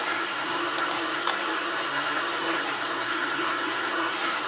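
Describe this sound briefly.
Athlon XP desktop PC's cooling fans and drives running: a steady whir with a constant low hum tone.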